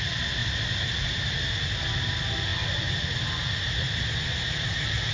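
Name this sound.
outdoor ambience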